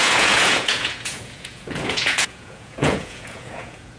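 Plastic wrapping on a pack of microfibre towels crinkling as it is handled, densest in the first second, followed by a few brief rustles and handling noises.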